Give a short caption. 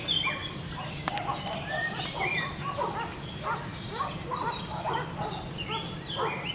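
Dense chorus of many birds calling over one another: short chirps and calls at many different pitches, with a low steady hum underneath.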